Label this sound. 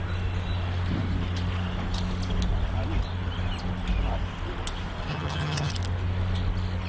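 dog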